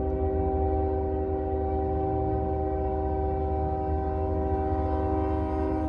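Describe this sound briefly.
CSX freight locomotive's air horn, several tones sounding at once, blowing the grade-crossing signal: the tail of a long blast, a long blast, a short one and a final long one. After the horn stops.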